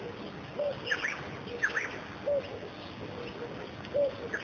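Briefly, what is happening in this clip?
Birds calling faintly.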